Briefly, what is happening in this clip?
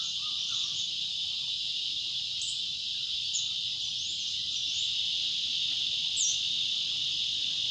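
A steady, high insect drone from forest insects runs without a break. A few short, high bird chirps sound over it.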